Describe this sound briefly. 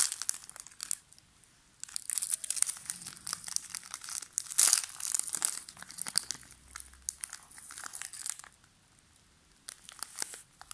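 Crinkly plastic snack wrappers being handled and squeezed, crackling in spells broken by a few brief pauses.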